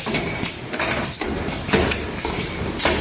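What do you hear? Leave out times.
Automatic wire ring butt welding machine running its cycle: wire feeding through rollers.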